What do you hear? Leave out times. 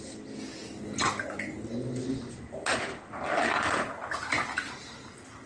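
A paintbrush being rinsed in a jar of water: a couple of light taps.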